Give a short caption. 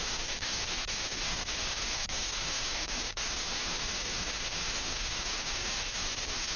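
Loud, steady static hiss from the nest camera's microphone.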